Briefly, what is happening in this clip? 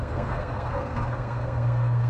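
Seamless gutter machine running, roll-forming a long length of metal gutter.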